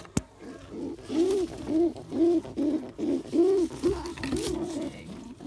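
A pigeon giving a rapid run of short, low cooing calls, each rising and falling in pitch, about two a second and tailing off near the end. It is a weird noise, like a tree frog sound.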